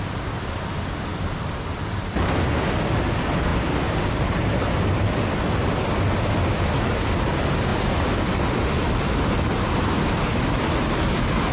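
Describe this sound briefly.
Steady rushing of a mountain stream tumbling over small waterfalls.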